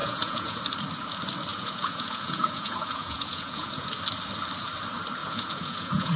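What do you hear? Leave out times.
Heard underwater, a scuba diver breathes out through the regulator.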